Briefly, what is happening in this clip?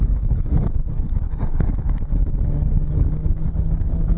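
Mazda MX-5 Mk1's naturally aspirated 1.8-litre four-cylinder engine heard from inside the open cockpit, pulling hard under full throttle. The revs climb and drop back at the gear changes.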